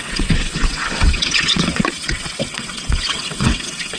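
Scattered knocks and clicks of someone handling a bass boat's livewell and deck fittings, with one sharp click a little over two seconds in. Water in the livewell begins to slosh near the end.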